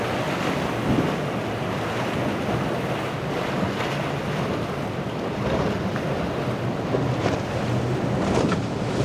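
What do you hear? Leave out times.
Quad Mercury 450R supercharged V8 outboards on an MTI V-42 powerboat running at speed, a steady low drone under wind on the microphone and surf.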